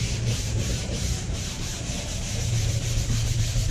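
220-grit sandpaper on a hand-held sanding pad rubbed back and forth in quick, even strokes over a gessoed stretched canvas, scuffing off the factory primer to smooth the surface.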